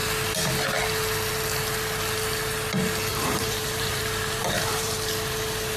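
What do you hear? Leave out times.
Chicken pieces sizzling in a frying pan over low heat.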